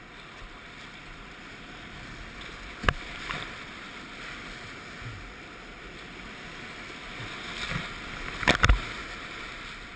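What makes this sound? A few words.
rapids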